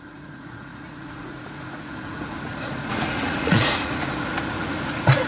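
Small Japanese kei mini truck's engine idling steadily, heard from inside the cab. A short burst of noise breaks in a little over halfway through.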